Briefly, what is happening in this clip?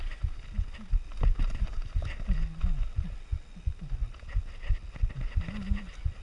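Nukeproof Mega mountain bike clattering and thumping over a rough downhill trail, heard from a bike- or rider-mounted camera: a rapid, irregular run of low knocks from the wheels and suspension hitting roots and rocks, with light rattling above.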